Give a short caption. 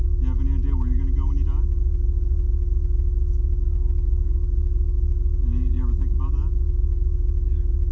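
Steady low rumble of a car idling, with a constant hum over it and indistinct voices coming through now and then.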